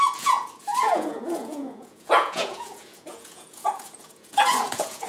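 A dog whining, yipping and barking in short excited bursts, worked up by a laser pointer dot.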